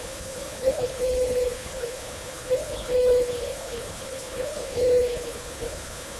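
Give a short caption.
A bird calling with a low, repeated phrase.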